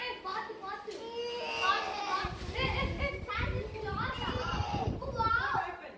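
Several children talking and exclaiming excitedly over one another, with a low rumble underneath from about halfway on.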